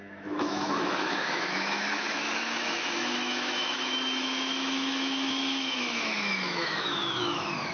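Cecotec Mambo 10070 kitchen robot's blade motor at speed 10 grinding sugar with orange zest: it spins up with a rising whine about half a second in, runs at a steady high speed, then winds down with a falling whine near the end as the timed cycle finishes.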